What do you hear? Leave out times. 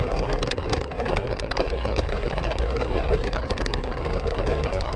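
Steady, muffled rush of wind and riding noise on a GoPro Hero 4 carried on a moving bicycle, with many small knocks throughout.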